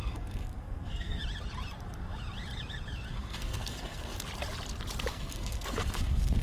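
A hooked snook thrashing and splashing at the water's surface beside a kayak, with sharp splashes coming thick from about halfway through and growing louder near the end.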